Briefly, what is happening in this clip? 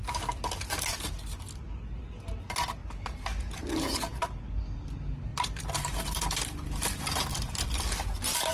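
Hands rummaging through plastic baskets of scrapped phones and phone parts.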